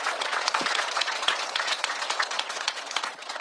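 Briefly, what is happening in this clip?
Large audience applauding, many hands clapping at once.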